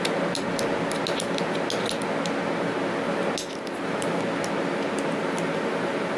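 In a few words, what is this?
metal tool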